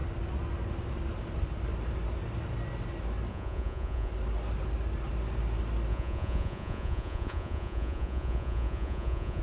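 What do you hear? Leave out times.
Bus engine and tyre noise heard from inside the cabin while driving: a steady low rumble with a constant hum, and a few faint clicks or rattles.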